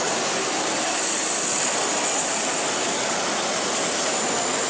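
Radio-controlled drift cars running on the track: a thin, high motor whine that shifts in pitch over a steady wash of noise.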